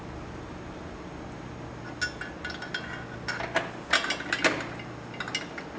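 Light metallic clinks and clicks of a fender bolt and hand tool being fitted against a Harley-Davidson's chrome fender support, starting about two seconds in as scattered taps, with a sharper clink near the end.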